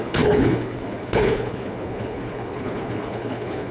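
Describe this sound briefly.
Boxing-gloved punches striking a hanging heavy punching bag.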